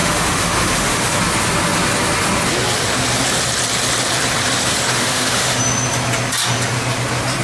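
Battered tempura deep-frying in a wok of hot oil, a steady sizzling hiss over a low hum, with a sharp metal clink about six seconds in.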